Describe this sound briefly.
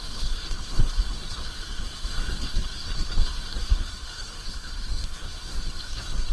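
Bajaj Pulsar RS200 motorcycle running as it is ridden over a rough dirt track, with uneven low thumps and jolts from the bumps over a steady hiss.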